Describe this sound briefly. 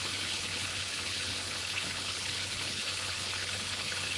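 Whole tilapia frying in hot oil in a pan, the oil sizzling steadily.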